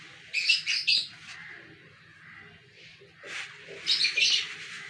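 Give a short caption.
Small birds chirping in four quick bursts of several chirps each, over soft rustling from hands stretching and folding pulled-sugar patisa strands through flour.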